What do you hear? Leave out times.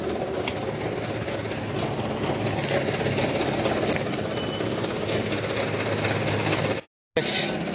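Light truck's diesel engine running steadily.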